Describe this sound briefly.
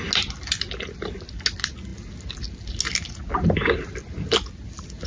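A person chewing and biting into hot chicken wings, close up: faint, continuous mouth and chewing sounds broken by scattered sharp clicks.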